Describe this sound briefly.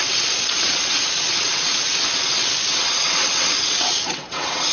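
Airbrush spraying paint: long bursts of hissing air with a thin high whistle, stopping and starting a few times.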